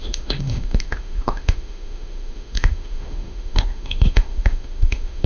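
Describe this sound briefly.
Close-miked ASMR mouth sounds: unintelligible whispering broken by many sharp, wet mouth clicks and lip smacks at irregular intervals.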